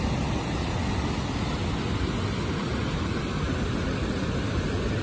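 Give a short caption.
Floodwater discharging through the Three Gorges Dam's spillway gates: a steady, even rushing noise, heaviest in the low range.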